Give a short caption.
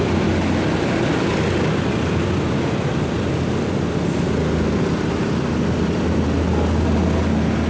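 Motorcycle engine running steadily while riding in slow city traffic, heard from on the bike, with the hum of surrounding traffic and rushing air.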